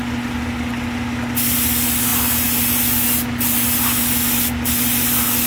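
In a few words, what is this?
airbrush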